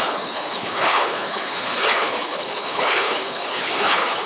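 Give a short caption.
Automatic sheet-fed corrugated-board machine running and feeding board sheets.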